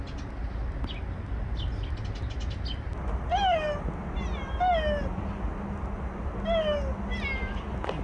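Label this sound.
cat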